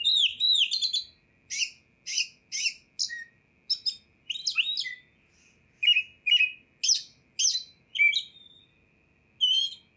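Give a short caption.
Oriental magpie-robin singing: a fast, continuous run of short whistled notes and chirps.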